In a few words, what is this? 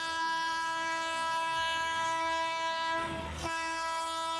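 train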